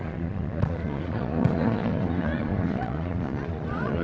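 Football kicked on a dirt pitch: two sharp thuds about a second apart, the second louder, over the murmur of players and spectators calling out.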